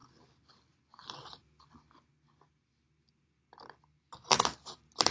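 Plastic gesso bottle and its cap handled close to the microphone: scattered short scrapes and clicks, then two loud noisy bursts near the end.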